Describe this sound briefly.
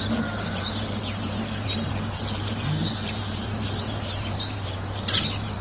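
Wild birds singing.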